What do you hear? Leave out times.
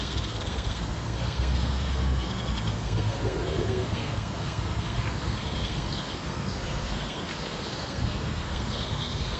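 Small birds chirping and singing on and off in many short, high notes.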